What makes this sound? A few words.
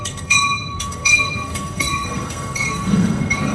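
train bell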